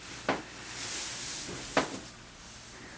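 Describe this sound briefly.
Someone moving about in a small bathroom: a few light knocks and clothing rustle.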